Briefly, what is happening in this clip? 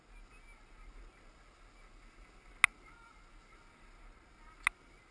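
Snowboard sliding over groomed corduroy snow, a faint steady hiss heard from a helmet-mounted camera.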